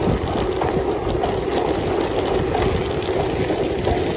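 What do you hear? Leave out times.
Bicycle rolling along a gravel road: a steady rumble of tyres on loose gravel mixed with wind on the microphone.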